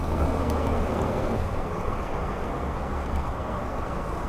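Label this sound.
grill sizzle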